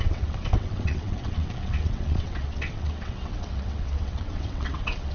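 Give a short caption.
Outdoor ambience: a steady low rumble with scattered faint, short high ticks.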